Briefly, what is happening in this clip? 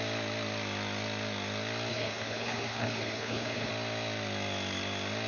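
Small Honda GX35 four-stroke engine of a CY50 folding mini tiller running steadily.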